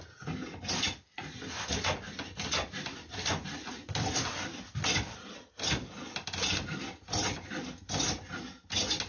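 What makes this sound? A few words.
hand plane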